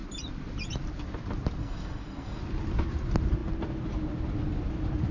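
Wind rumbling on the microphone on a sailboat's deck, with a steady low hum underneath that grows a little stronger partway through and a few scattered light clicks.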